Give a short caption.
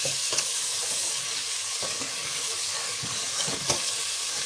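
Boiled mutton pieces sizzling in hot oil and onion-tomato masala in a stainless steel pot, stirred with a spoon that scrapes and clinks against the pot a few times: the meat is being bhuna, browned in the masala.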